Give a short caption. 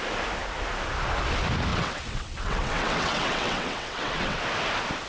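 Skis scraping and hissing through soft, heavy spring snow in a series of turns, each turn a swell of hiss, with loose snow sliding beside them.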